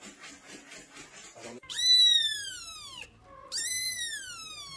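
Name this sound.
cat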